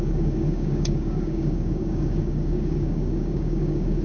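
Steady cabin noise inside a Boeing 757-200 cruising on its descent: a dense, even drone of engines and airflow, strongest in the low range. A brief click about a second in.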